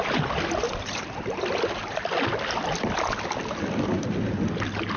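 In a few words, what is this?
kayak paddle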